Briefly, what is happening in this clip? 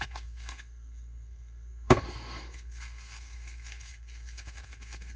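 Paper towel crinkling and rubbing in the hand as a stripped optical fiber is wiped clean before cleaving.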